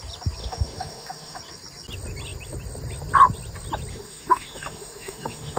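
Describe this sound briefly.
Chickens clucking softly in a bamboo coop, faint.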